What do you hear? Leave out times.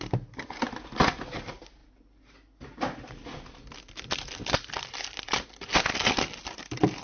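Foil wrappers of Panini Prizm Breakaway trading-card packs crinkling and tearing as packs are handled and ripped open.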